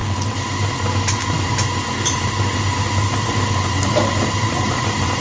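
Rheem RGDA gas furnace running with its burners lit, giving a steady low hum and rush; the burners are firing at their rated manifold pressure of about 3.5 inches. A few faint light ticks come as the regulator cap is put back on the Robertshaw gas valve.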